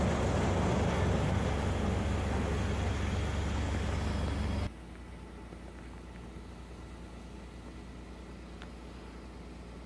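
A forklift engine runs loudly with a deep rumble while whole grape clusters are tipped into a wine press. It cuts off suddenly about five seconds in, giving way to the steady low hum of a must pump drawing Pinot Noir must through a hose.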